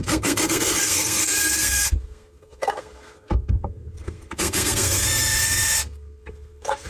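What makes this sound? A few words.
cordless drill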